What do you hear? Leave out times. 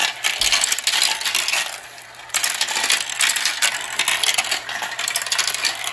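Glass marbles clattering and rolling through a plastic marble run, with a dense stream of rapid clicks as they hit the tracks, funnels and motorized elevator.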